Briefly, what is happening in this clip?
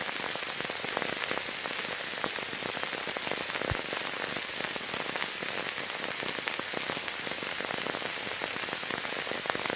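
Steady hiss with scattered crackles and clicks, the noise of a blank soundtrack on silent archive film.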